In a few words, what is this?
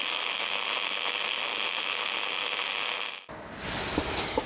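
MIG welder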